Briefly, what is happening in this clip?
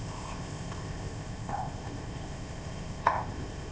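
Kitchen knife cutting hard-boiled eggs on a wooden cutting board: a few separate soft knocks of the blade on the board.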